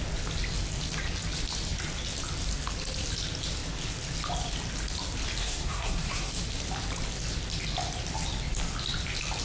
Gmina Kętrzyn, Poland, rain in Wolf's Lair
evening visit to Hitler's bunkers in Poland. mild rain, the leaking roof...not so many tourists...
Czerniki, Warmian-Masurian Voivodeship, Poland, 11 August